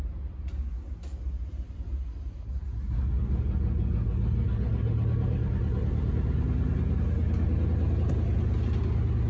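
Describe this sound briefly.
LiAZ-677MB city bus's engine running steadily.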